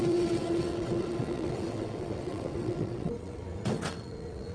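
Amtrak Silver Meteor passenger cars rolling past close by as the train pulls into the station, with a steady single-pitched squeal that steps up in pitch a little after three seconds. One sharp knock sounds just before four seconds in.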